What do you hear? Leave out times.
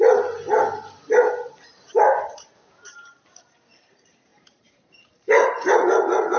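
Dogs barking.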